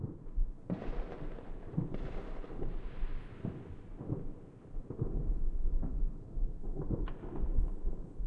Firework background
New year fireworks
explosion, firework, new-year